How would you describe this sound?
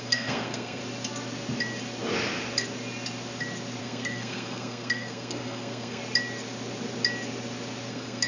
Sound effects > Other mechanisms, engines, machines
Lights Flickering and Distant Machinery
Lights flickering in hallway with distant thuds and machinery Sound is my own, recorded on an iPhone 12